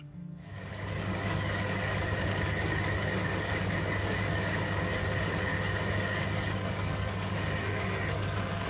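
Metal lathe started with a click, its motor coming up to speed over about a second, then running steadily with a low hum and a steady whine while turning an aluminium bar. A click near the end as it is switched off and begins to run down.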